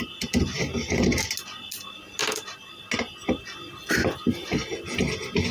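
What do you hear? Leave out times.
Screwdriver working screws loose on an inverter's heatsink, with scattered sharp metal clicks, scrapes and small knocks as the screws and the circuit board are handled.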